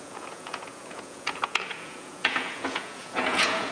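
Small metal pipe fittings being handled on a workbench: a few light metallic clicks, then two short scraping rustles about two and a half and three and a half seconds in.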